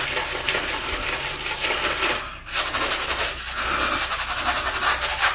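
Boar-bristle shaving brush scrubbing: first loading lather from a shaving soap puck, then, after a brief gap about two seconds in, lathering the scalp. It makes a soft, rapid rustling scratch.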